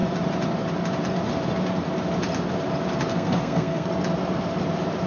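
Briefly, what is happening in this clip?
Inside a 2001 New Flyer C40LF transit bus cruising at steady freeway speed: its Cummins C Gas Plus natural-gas engine and Allison B400R automatic transmission drone at an unchanging pitch, with a steady higher tone above it and road noise.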